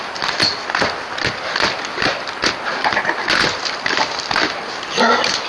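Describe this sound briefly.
Cow elk's hooves pounding and scuffing on dry dirt as she stomps and charges at a mountain lion.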